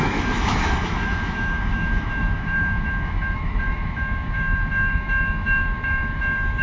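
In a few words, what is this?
freight train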